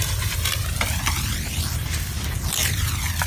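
Wood fire under a wok crackling, with a few sharp, irregular snaps over a low steady rumble.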